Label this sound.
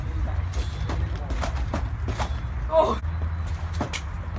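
trampoline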